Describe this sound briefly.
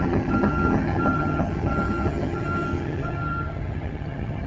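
Komatsu crawler excavator travelling on its tracks.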